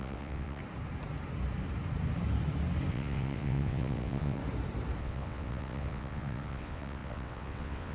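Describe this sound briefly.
City road traffic on wet streets.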